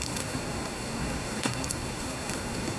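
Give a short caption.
A sneaker burning: a steady low rush of flame with scattered sharp crackles and pops.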